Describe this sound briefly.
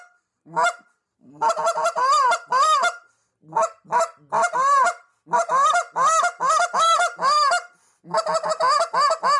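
Molt Gear EX3 goose call blown by mouth, with the hands cupped around it: a continuous string of honks and quick clucks in bursts and rapid runs, with short gaps between. Each note swings up and back down in pitch.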